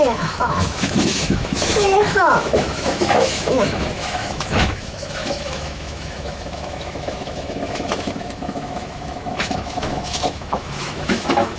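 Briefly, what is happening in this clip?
A voice speaking in short, separated phrases, with crinkling of a plastic bag and light clicks of containers being handled.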